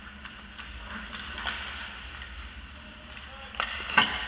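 Ice hockey play in an echoing rink: skates scraping the ice and light stick taps, then two sharp hockey stick clacks about four seconds in as players crowd the net, the second the loudest.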